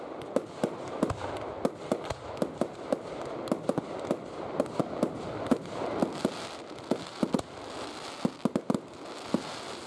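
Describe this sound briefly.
Aerial fireworks bursting in a fast, irregular run of sharp bangs, sometimes several in quick succession, over a continuous noisy haze.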